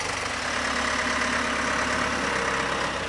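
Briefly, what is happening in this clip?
Farm machinery running: a cabbage harvester's engine and conveyor with a steady, many-toned hum.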